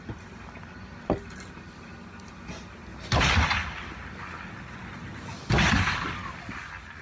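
Two gunshots about two and a half seconds apart, each followed by a long echoing tail in an enclosed range hall. A smaller sharp click comes about a second in.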